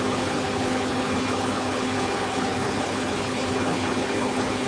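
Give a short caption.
Steady mechanical hum and hiss of running machinery.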